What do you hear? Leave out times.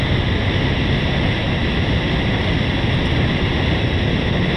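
Steady rushing wind and travel noise on a moving action camera's microphone, an even hiss over a low rumble.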